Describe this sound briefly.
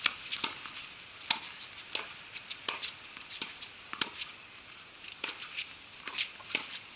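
Tennis rally: a string of sharp, irregular taps from racket strikes on the ball, ball bounces and footsteps on a wet hard court.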